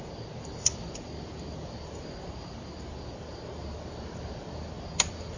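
Small sharp clicks from a plastic wiring connector and its metal pin terminals being worked by hand as the wires are depinned: a loud click about half a second in, another near the end, and a few faint ticks between, over a low steady hum.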